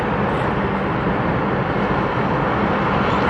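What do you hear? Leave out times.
Seoul Subway Line 4 train rolling across a steel arch bridge, mixed with road traffic on the bridge. A steady rumble and hiss.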